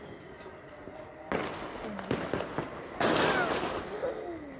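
Fireworks going off: a sharp bang about one and a half seconds in, a few more quick bangs, then a bigger burst a little past three seconds whose crackle dies away over about a second.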